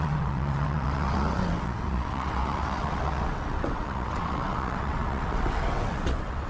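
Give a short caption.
A heavy truck's diesel engine running steadily under the steady rush of passing freeway traffic, with a few sharp clicks.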